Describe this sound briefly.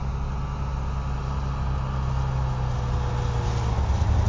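Ski-Doo snowmobile engines.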